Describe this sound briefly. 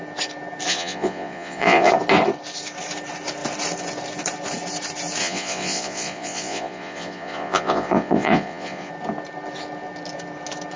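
Metal parts of an 1840 Stocking & Co. pepperbox pistol handled by gloved hands.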